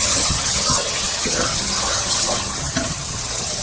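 Spice masala sizzling in hot oil in a metal wok (kadhai), stirred with a metal ladle that scrapes and clicks against the pan now and then. The oil has begun to separate from the masala, the sign that it is nearly fried through.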